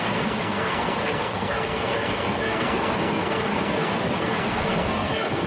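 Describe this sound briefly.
Tobu Railway electric commuter train passing over a level crossing, with steady wheel-on-rail rumble and clickety-clack.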